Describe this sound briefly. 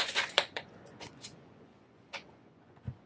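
White pigment paint marker being primed.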